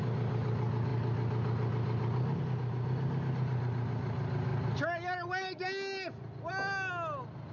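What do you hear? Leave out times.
The Walter RDUL truck's engine running under load as the truck is driven.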